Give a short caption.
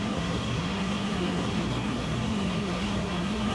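Air-cooled twin-cylinder engine of a home standby generator, a freshly installed replacement, running steadily at constant governed speed just after its first start.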